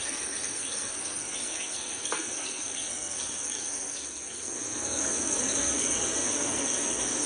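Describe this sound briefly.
A steady, high-pitched drone of insects keeps going throughout.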